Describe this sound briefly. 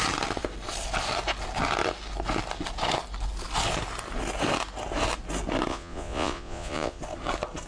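Purple granular snowflake crisp crunching as it is broken apart by hand, bitten and chewed close to a clip-on microphone: a dense run of sharp, crackly crunches.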